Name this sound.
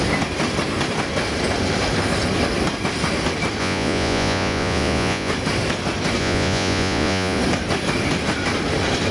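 train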